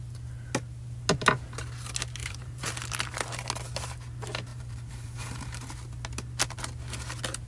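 Paper coffee filter crinkling and rustling as it is folded to funnel excess embossing powder back into its jar, with a few sharp clicks from the jar being handled.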